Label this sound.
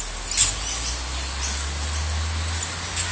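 cricket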